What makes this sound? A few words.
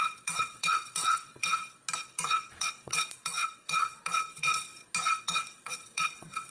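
spoon and pan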